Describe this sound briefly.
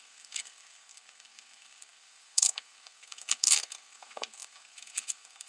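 Scattered small metal clicks, taps and rattles as a PC power supply's sheet-steel case, screws and wiring are handled during reassembly.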